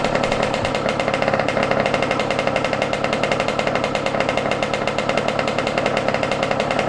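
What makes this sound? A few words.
dirt bike engine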